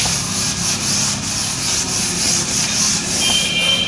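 A whiteboard being wiped clean with a hand-held duster: repeated soft rubbing strokes across the board.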